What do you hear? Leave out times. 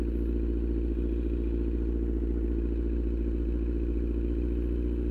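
Kawasaki Z900's inline-four engine under way: running at a steady cruise.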